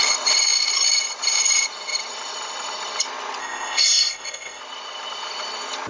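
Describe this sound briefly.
Bandsaw with a freshly made, sharp blade, running in high range and ripping a wooden knife-handle block.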